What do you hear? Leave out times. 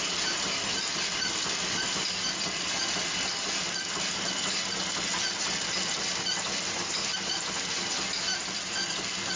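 BAOPACK CB-VG42A vertical form-fill-seal packing machine running at speed, a steady mechanical clatter with hiss and light rapid ticking as it forms, fills and seals pouches.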